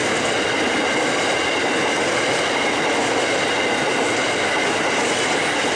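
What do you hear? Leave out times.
Coal train hopper wagons rolling past, their wheels running on the rails with a steady high-pitched whine over the rumble.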